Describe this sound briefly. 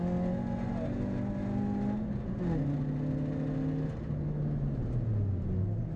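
Citroën Saxo VTS's 1.6-litre four-cylinder engine heard from inside the cabin at track pace, revs climbing and dropping several times.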